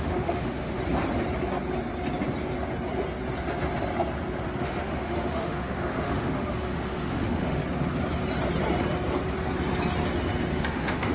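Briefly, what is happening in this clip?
Tracked impact crusher running under load, a steady diesel and rotor drone with continuous clattering and rattling of rubble being broken and carried off on its conveyor, with a Cat excavator's diesel working alongside.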